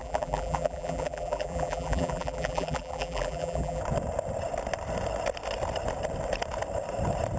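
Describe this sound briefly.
Mountain bike ride heard through a bike-mounted action camera: steady wind buffeting and the rumble and rattle of knobby tyres on a dirt singletrack trail.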